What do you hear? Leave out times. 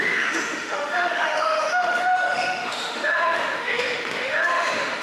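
Voices calling out across an echoing gymnasium during a youth basketball game, over the bounce of a basketball on the wooden court floor.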